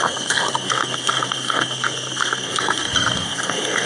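Feral razorback hog crunching and chewing dry shelled corn in a trap, making irregular crunches several times a second.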